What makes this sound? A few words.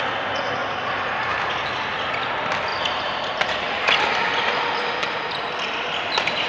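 badminton racket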